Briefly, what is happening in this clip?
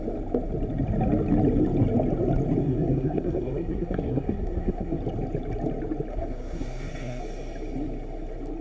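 Underwater sound heard through an action camera's waterproof housing.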